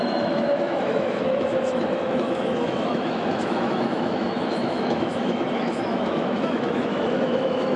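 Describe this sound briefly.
Football stadium crowd chanting and singing, a continuous loud mass of many voices.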